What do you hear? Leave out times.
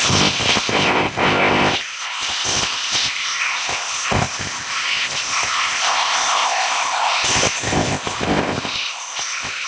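Compressed-air spray gun hissing as it blasts cleaning liquid from a bottle over a drum brake's shoes and springs, in long bursts with a few brief breaks.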